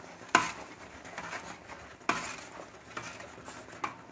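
Spoon stirring thick jackfruit halwa in a large uruli, knocking against the pan four times.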